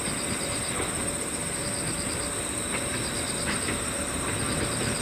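Night insects singing in chorus: one keeps up a steady high-pitched trill while another chirps in rapid runs of pulses, each run about a second long and repeated over and over. A few faint ticks sound now and then.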